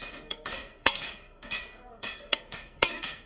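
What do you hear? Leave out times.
Hand hammer striking a punch being driven into a red-hot 1-inch square steel bar on an anvil, punching the tool's eye hole.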